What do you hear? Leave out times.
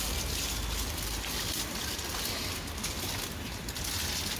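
Outdoor background noise: a steady low rumble with an even hiss and a few short clicks.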